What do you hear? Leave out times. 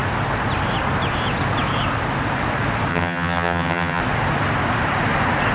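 Steady wind rumble on the microphone, with the faint motor whine of a radio-controlled model aeroplane.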